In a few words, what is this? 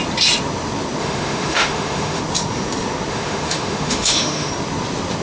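clutch bell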